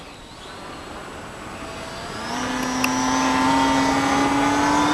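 Radio-controlled model airplane's motor and propeller whining overhead. A steady pitched hum comes in about two and a half seconds in and grows louder, its pitch creeping slightly upward.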